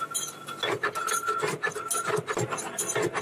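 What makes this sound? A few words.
metal clinking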